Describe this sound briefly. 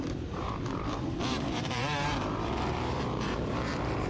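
Dirt bike engine revving up and down with the throttle, running hard without a break.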